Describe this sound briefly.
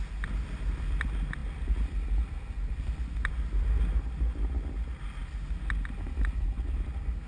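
Wind buffeting an action camera's microphone as it moves downhill on a skier, with a steady low rumble, and the hiss and scrape of skis running over packed snow that grows brighter in stretches.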